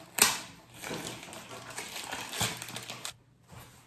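Packaging being handled by hand: a sharp tap, then about two seconds of rustling and crinkling with another click, then quiet.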